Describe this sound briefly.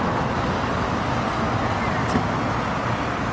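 Steady road traffic noise.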